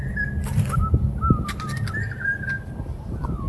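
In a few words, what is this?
whistling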